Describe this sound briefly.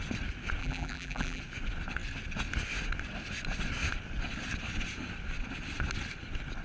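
Wind and handling noise on a body-worn camera's microphone during a walk, a rough rumble with many small knocks and rustles over a steady hiss.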